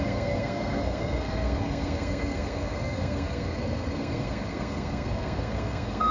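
Trenitalia ETR 104 'Pop' electric multiple unit rolling along the platform track, a steady rumble of wheels and running gear with a faint motor hum that fades. About five and a half seconds in, a two-note station PA chime starts, sustained clear tones announcing a coming message.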